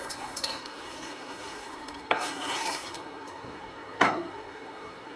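Wire whisk scraping and stirring in a stainless steel saucepan of warming pear juice, sugar and syrup. About two seconds in, chopped chocolate is scraped off a wooden cutting board into the pot with a rattling scrape, and just over four seconds in comes one sharp knock.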